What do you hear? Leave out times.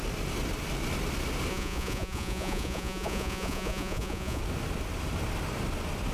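Steady wind rush and road noise of a Honda NC 750X motorcycle riding at highway speed, with the wind hitting the microphone, unbroken throughout.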